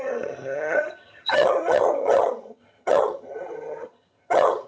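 Pet dog barking, several sharp barks between two long wavering cries, agitated and wanting to be let out.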